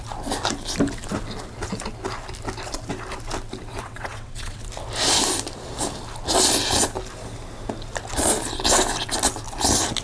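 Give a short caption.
A person eating pasta close to the microphone: chewing and crunching.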